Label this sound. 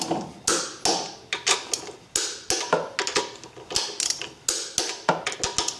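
torque wrench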